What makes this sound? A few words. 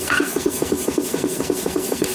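power hammer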